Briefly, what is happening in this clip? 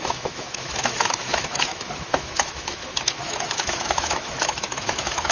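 Hand whisk beating butter and cocoa powder in a bowl, a fast, uneven run of clicking and scraping strokes against the bowl.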